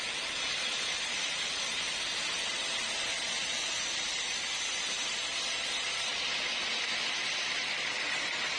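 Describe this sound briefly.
Sawmill band saw running and ripping lengthwise through a thick slab of old hardwood, a steady hissing whine that continues throughout.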